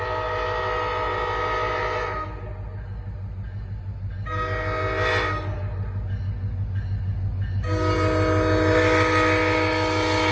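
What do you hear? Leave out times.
Virginia Railway Express locomotive V54 sounding its multi-note air horn for a grade crossing.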